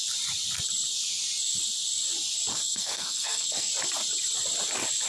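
Steady, high-pitched chorus of rainforest insects, with a thin whine held on one note. Scattered footsteps and rustles in leaf litter and mud sound through it.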